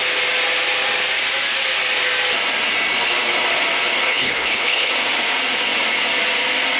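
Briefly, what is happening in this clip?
Angle grinder with a thin cutting disc running steadily under load, its disc cutting into thick steel section: one continuous, even, high cutting noise with a faint steady motor whine beneath.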